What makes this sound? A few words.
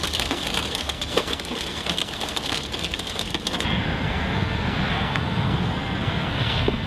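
hail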